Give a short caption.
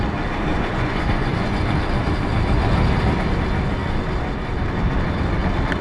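Simson two-stroke moped running under way while being ridden, its engine noise mixed with steady rushing wind over the microphone.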